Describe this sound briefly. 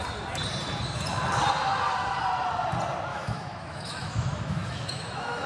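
Volleyball play in a large gym hall: the ball is struck and hits the floor again and again, with players' shouts and calls and crowd voices from several courts.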